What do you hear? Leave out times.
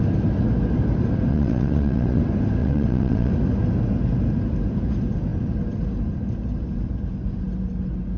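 Cabin noise of a Boeing 737-700 on its landing rollout.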